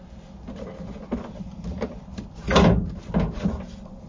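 A cooler tray on full-extension metal drawer slides being handled after being pulled out: a few light clicks and one louder knock about three seconds in.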